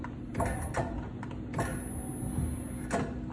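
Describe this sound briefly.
Cidan Combi Beam CNC sheet-metal folder at work: a steady hum runs under repeated clicks and clunks as the sheet is positioned and folded. A high whine comes and goes in short runs as the machine moves.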